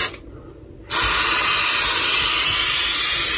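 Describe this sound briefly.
Spray adhesive being sprayed in a long steady hiss, laid on thick.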